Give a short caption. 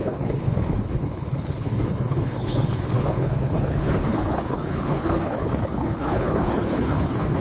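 Royal Enfield Bullet's single-cylinder engine running steadily under way, with vehicle horns honking in the surrounding traffic.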